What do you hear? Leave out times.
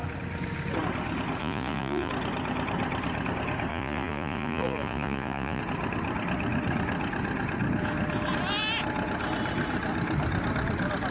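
A steady outdoor din of background voices and engine noise.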